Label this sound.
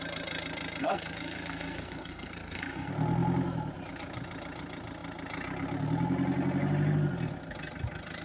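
engine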